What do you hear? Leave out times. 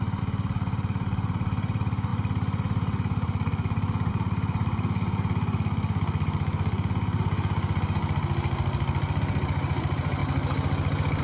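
Small engine of a power weeder rigged for potato work, running steadily and growing gradually louder.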